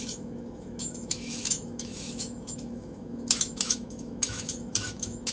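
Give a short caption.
Vegetable peeler scraping the skin off a raw carrot in many short, irregular strokes, over a faint steady hum.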